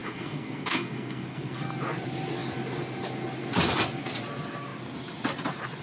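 A few sharp knocks and clicks, the loudest a little past three and a half seconds in, over a steady low hum.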